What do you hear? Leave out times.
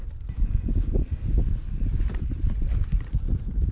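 Santa Cruz Hightower mountain bike rolling over a dirt forest trail: tyres rumbling and wind buffeting the microphone.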